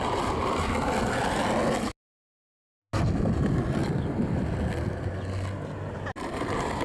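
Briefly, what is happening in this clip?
Skateboard wheels rolling over rough, cracked asphalt, a continuous gritty noise, with a few sharp clacks from the board.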